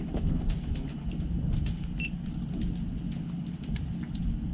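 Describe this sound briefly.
Steady low rumble of wind on the microphone and water lapping around a floating wooden fish cage, with scattered faint ticks and taps.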